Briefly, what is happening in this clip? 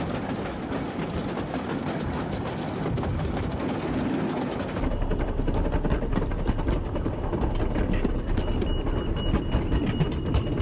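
A 15-inch gauge steam locomotive, a model of an SR&RL 2-6-2, running with its train: a continuous rumble with wheels clattering over the track.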